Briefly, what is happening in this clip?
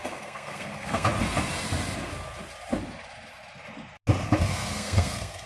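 Mercedes-Benz Econic refuse truck with a Faun Variopress compactor body running at the kerb, with hissing and knocking from its bin lifter and body.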